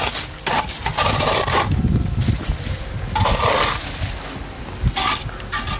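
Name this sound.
hoe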